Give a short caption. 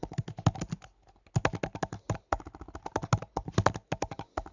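Fast typing on a computer keyboard: a quick, irregular run of key clicks.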